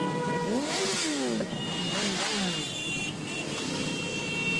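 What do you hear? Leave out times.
A column of motorcycles riding past one after another, engines revving and each one's pitch dropping away as it goes by, several overlapping at once.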